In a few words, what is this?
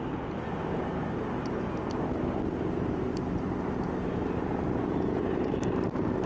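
helicopter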